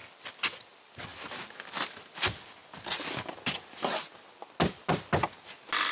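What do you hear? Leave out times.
Rigid foam insulation boards being shifted and pressed into place, with scattered short knocks and scrapes.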